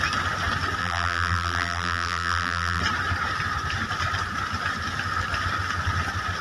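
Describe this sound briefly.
Steady rain falling, with faint scattered drop taps, over a low rumble.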